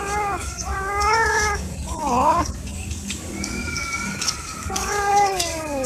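Domestic cats yowling while mating: about four drawn-out, wavering caterwauls, the last and longest one sliding down in pitch near the end.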